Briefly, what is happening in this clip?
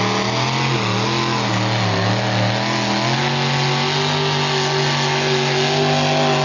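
Pulling tractor's engine running hard as it drags a weight-transfer sled, its pitch wavering up and down under the load.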